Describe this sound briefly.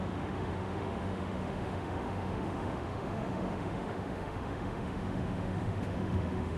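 Road traffic at an airport curb: cars and a shuttle bus idling and pulling past, a steady noise with a low engine hum.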